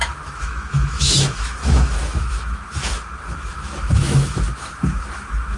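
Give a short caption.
Tailor's scissors cutting through saree blouse fabric, with scattered scraping snips, cloth rustling and soft knocks on the cutting table as the sleeve pieces are cut out.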